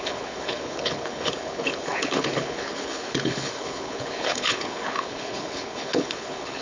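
Small screwdriver turning screws into a 3D-printed plastic part, then the plastic parts being handled and set down: faint scattered clicks and short scrapes.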